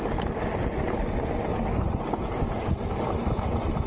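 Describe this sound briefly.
Mountain bike rolling fast down a dirt trail: wind buffeting the microphone over the rumble and rattle of 27.5-inch plus tyres on the ground.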